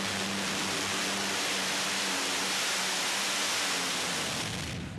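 Unlimited-class pulling tractor with several supercharged engines, running at full power in a loud, steady roar that fades out about five seconds in.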